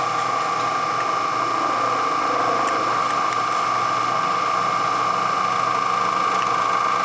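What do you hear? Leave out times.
Benchtop milling machine running steadily, its small end mill cutting a slot for a locating pin in an aluminum bearing block: a constant whine over an even hiss.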